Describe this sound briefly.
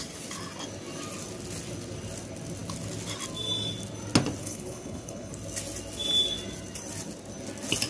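Kitchen utensils clinking and knocking: a spoon and bowls handled over semolina and ghee in a plastic microwave bowl, with a few sharp knocks.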